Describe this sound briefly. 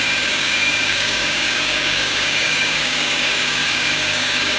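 Rudolf Kleinhenz multi-blade crosscut saw running with no wood being cut: a steady whir with thin high whining tones over a low hum.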